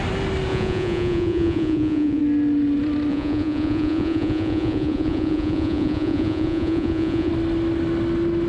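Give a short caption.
Motorcycle engine running hard at high revs, its pitch sagging and climbing slowly.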